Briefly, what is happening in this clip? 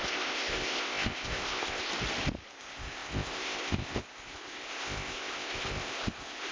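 Shallow, fast mountain creek rushing over stones, a steady loud rush of water, with gusts of wind rumbling on the microphone.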